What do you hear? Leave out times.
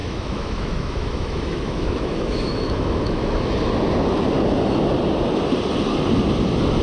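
Waves breaking on a sandy beach, mixed with steady wind rumble on the microphone: a continuous rushing noise.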